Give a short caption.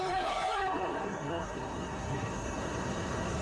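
Multi-tone horn of an approaching Indian Railways WDP-4 diesel locomotive.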